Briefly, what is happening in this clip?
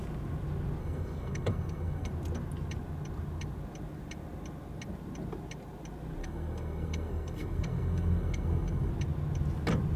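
Car running on the road, heard from inside the cabin.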